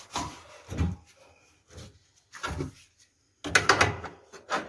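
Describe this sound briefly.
Metal roller-shutter hardware being handled as a bracket is hooked onto the spring pulley's crossbar: irregular scraping and rubbing with sharp knocks, in bursts with short pauses.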